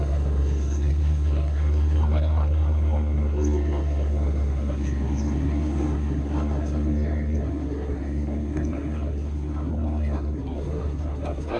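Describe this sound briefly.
Sports-car engine idling right beside the camera as a white McLaren 650S rolls slowly past.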